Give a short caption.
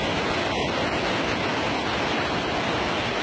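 Heavy rain pouring down outside a high-rise window: a steady, even rushing hiss.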